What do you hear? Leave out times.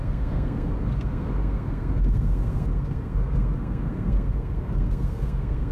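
A Toyota Auris Hybrid driving, heard from inside the cabin: a steady low rumble of the car on the road.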